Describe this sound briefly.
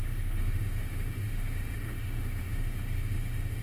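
Small airplane's engine and propeller running at low power while the plane taxis, heard through a wing-mounted camera: a steady low drone.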